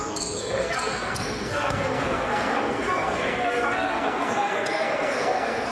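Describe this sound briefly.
Live game sound of a basketball being dribbled on a hardwood gym floor, the bounces echoing in a large hall, over indistinct voices of players and onlookers.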